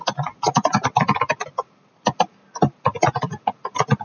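Typing on a computer keyboard: quick runs of keystrokes, a brief pause about halfway through, then more keystrokes.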